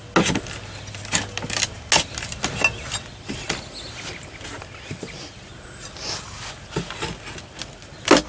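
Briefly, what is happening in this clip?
Flat pry bar working old wooden corner trim loose: a long run of sharp, irregular knocks and taps.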